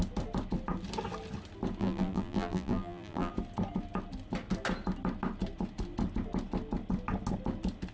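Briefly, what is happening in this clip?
Wooden pestle pounding natto in a ridged earthenware suribachi.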